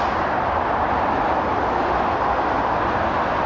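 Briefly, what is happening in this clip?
Steady motorway traffic noise: tyres and engines of lorries and cars passing at speed, blended into an even, continuous hiss with no single vehicle standing out.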